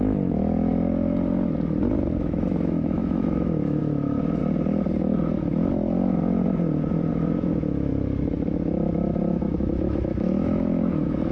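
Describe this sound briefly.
Dirt bike engine running under constant throttle changes, its pitch rising and falling again and again as the bike is ridden along a rough trail.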